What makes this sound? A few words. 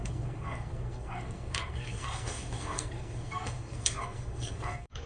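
animal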